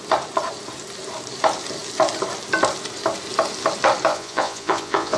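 Wooden spatula stirring scrambled egg in a pot, knocking and scraping against the pot at an uneven two or three times a second, over a faint sizzle of the egg frying in oil.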